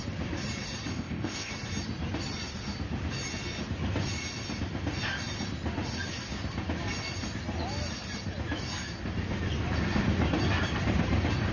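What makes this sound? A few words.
train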